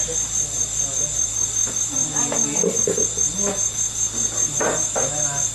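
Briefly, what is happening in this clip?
Insects trilling in a steady, continuous high-pitched chorus, with a few sharp clicks.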